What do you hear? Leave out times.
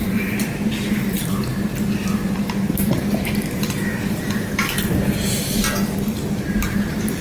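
Stainless steel bowl clinking against a steel plate as curry is tipped onto rice, with a few sharp metal clicks and the wet squish of rice being mixed by hand. A steady low hum runs underneath.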